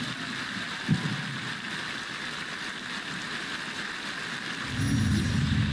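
Stadium audience applauding, an even wash of clapping. About four and a half seconds in, a low rumble comes in beneath it.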